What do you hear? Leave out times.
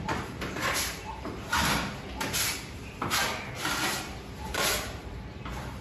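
A steel putty knife scraping wall putty across an interlock brick wall.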